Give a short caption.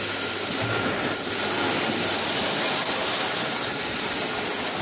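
Steady mechanical din of an automatic carton packing line, conveyors and packing machines running, with a constant high hiss and a few faint knocks.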